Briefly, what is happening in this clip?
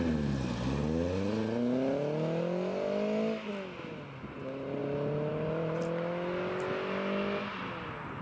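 Renault Clio 16V's four-cylinder engine revving hard as the car accelerates away.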